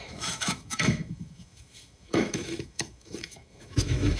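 Light clicks and knocks of small carburetor linkage parts being handled and fitted: a few separate taps, the sharpest about halfway through.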